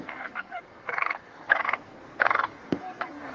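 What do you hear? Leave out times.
Wild turkey tom gobbling repeatedly in short rattling bursts: a few spaced calls.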